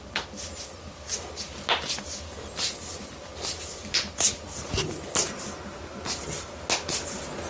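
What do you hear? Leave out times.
Knuckles and finger joints cracking: scattered sharp pops throughout.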